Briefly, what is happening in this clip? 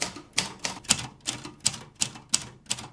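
Portable typewriter being typed on.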